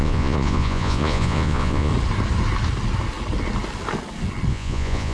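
Wind rushing over the camera microphone of a mountain bike descending a trail, with the tyres and bike giving scattered clicks and knocks over rough ground.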